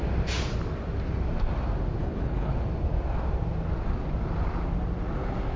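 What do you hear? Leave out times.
Street traffic: a steady rumble of passing cars and motorbikes.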